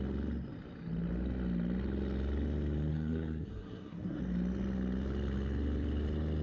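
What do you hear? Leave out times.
A backhoe's diesel engine pulls the machine along the road.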